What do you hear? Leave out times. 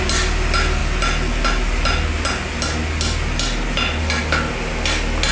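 Oxy-fuel cutting torch hissing steadily as it heats the edge of a steel plate.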